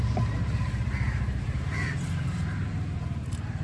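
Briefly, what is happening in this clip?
A heavy cleaver chopping through fish steaks onto a wooden log block: two sharp chops.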